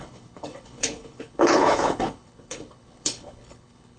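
Small brass fittings being handled and fitted onto a model steam engine: a few light, sharp clicks of metal parts, with a short louder scratchy noise about halfway through.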